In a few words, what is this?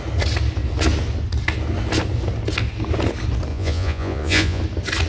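footsteps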